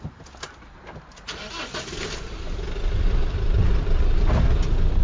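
Motorhome engine running and the van moving off, its low rumble building over a couple of seconds and then holding steady, with a single thump near the end.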